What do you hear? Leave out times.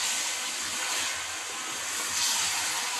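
Chicken and tomatoes sizzling in a large aluminium pot while they are stirred with a wooden spoon: a steady hiss that swells briefly a few times as the spoon turns the food.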